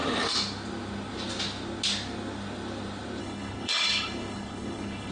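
Cookie dough being scooped by hand from a stainless steel mixing bowl: soft scraping at first, a light knock about two seconds in, then one sharp metallic clink of the bowl with a short ring about four seconds in. A low steady hum runs underneath.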